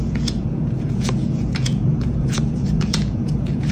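2022 Topps MLS trading cards being flipped through by hand, one card slid off the stack after another, making a dozen or so short, irregular flicks of card stock against card stock over a faint low hum.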